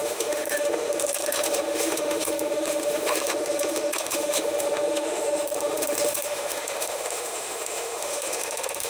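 Scattered sharp clicks and light metallic taps of hands handling exhaust parts and tools under a car, over a steady hum that fades out about six seconds in.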